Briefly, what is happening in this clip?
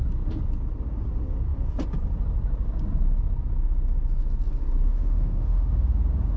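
Inside the cab of a moving Mercedes Actros lorry: a steady low rumble of the diesel engine and tyres on brick-paved road.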